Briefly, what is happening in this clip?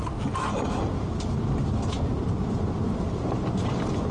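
Steady low background rumble.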